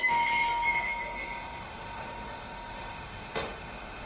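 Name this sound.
temple bell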